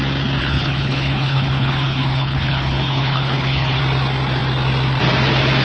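A light aircraft's engine running steadily on the ground: a constant low hum with a wide rush of noise above it, stopping abruptly just before the end.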